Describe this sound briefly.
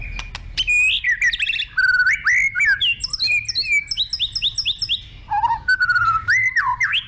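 White-rumped shama singing.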